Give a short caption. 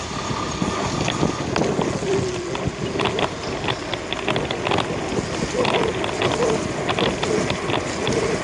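Wind rushing over the microphone of a camera riding on a moving bicycle, over street traffic noise from nearby cars, with frequent irregular clicks and knocks as the bike rolls over the road surface.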